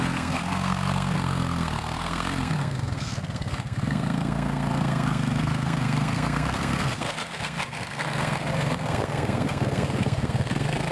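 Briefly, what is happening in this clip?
Four-wheeler (ATV) engine running as it is ridden around on snow and ice, revving up and down with the throttle.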